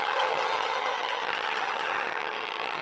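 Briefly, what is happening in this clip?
Steady background noise of a futsal crowd and hall, an even rushing murmur with no single event standing out.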